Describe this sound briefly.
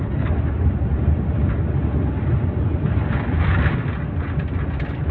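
Steady low rumble of engine and road noise heard from inside a moving vehicle.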